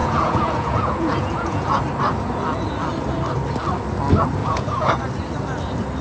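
A flock of Canada geese honking: short calls repeated and overlapping, with two louder honks near the end.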